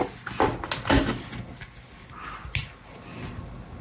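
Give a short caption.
Plastic LEGO pieces and minifigures handled and set down on a tabletop: rubbing and light clicking in several separate bursts.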